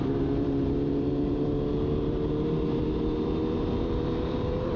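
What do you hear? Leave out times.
Honda CBR1000RR's inline-four through an Arrow exhaust, accelerating hard through the gears. The engine note climbs steadily in pitch and drops sharply at three upshifts.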